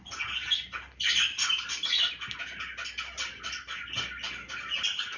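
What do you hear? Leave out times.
Pet budgerigar warbling.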